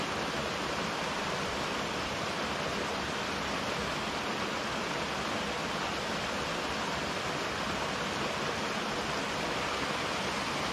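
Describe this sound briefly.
Small waterfall on a mountain headwater stream splashing into a pool: a steady, even rush of water.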